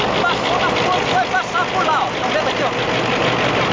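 A man talking over the steady noise of a diesel freight train running past below.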